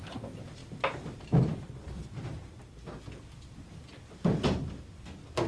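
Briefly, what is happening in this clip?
People moving about a room with a parquet floor: shuffling footsteps and scattered knocks.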